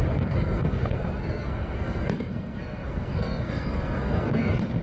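Aerial fireworks shells bursting: about half a dozen sharp bangs, unevenly spaced, over a steady rumble.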